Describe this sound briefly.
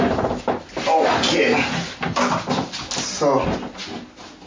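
Knocks and scrapes of a wooden flat-pack shelving frame being handled and tipped over onto its side, several short sharp knocks in between.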